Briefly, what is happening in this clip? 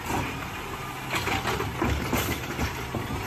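Autocar ACX garbage truck with a Dadee Scorpion automated side-loader running as its arm picks up and empties a recycling cart.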